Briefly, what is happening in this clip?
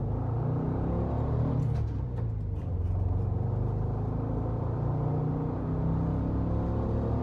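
A 1971 Volkswagen bus's air-cooled flat-four engine heard from inside the cabin while driving.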